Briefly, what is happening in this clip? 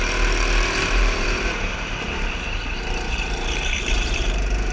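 A go-kart's small engine running under throttle on track, its pitch rising and falling with speed through the corners, over a steady low rumble.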